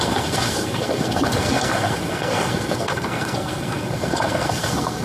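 Steady wind and water noise on open water, with a few faint clicks and one sharper click about two and a half seconds in.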